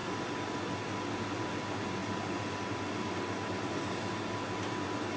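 Steady mechanical hum and hiss with a faint constant high whine, unchanging throughout.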